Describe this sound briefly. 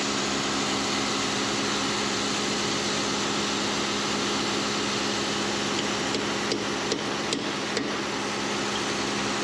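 John Deere 7200R tractor's diesel engine idling steadily, running with its exhaust pipe joint freshly re-gasketed.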